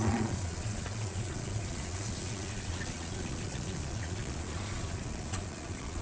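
Steady low hum with an even hiss, like machinery or a gas flame running in the background, with no clear single event.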